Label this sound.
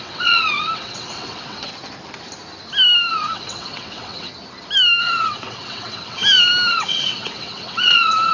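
kitten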